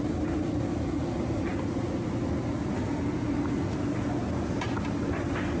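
Steady low rumble of commercial kitchen equipment. Over it, a metal spatula stirs noodles in a large wok, with a few light clinks and scrapes about four and a half to five and a half seconds in.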